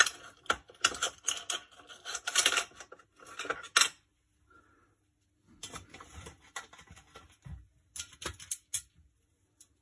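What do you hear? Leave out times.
Small metal hardware and a steel bicycle fender handled on a workbench while a washer and tail light are fitted: quick runs of clicks, taps and rattles.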